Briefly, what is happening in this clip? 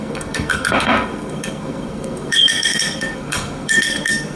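Gold grill pieces clinking and tapping against a glass mirror plate in a few short bursts of taps, some leaving a brief ring.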